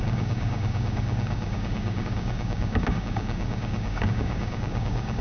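Steady low electrical hum on the recording, with a single sharp click a little past halfway through and a fainter click about a second later.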